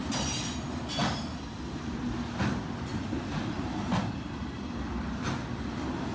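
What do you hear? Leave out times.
Freight train cars rolling past at close range: a steady low rumble of steel wheels on rail, broken by irregular metallic clanks and bangs, with a faint wheel squeal now and then.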